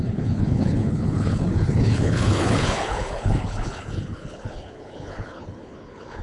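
The JB-130 turbine of a Skymaster F-100 RC model jet whining as the jet flies past. About two and a half seconds in, the high whine slides down in pitch as the jet passes, and then the sound fades.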